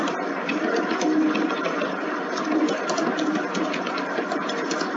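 Computer keyboard typing: a run of short, uneven key clicks as words are typed.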